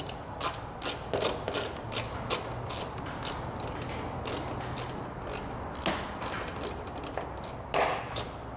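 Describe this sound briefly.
Hand ratchet wrench clicking in quick runs as the coil-cover nuts are run down and snugged to about 7 foot-pounds.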